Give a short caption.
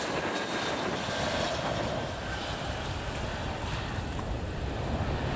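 Wind buffeting the microphone, a loud, steady rushing with a deep rumble.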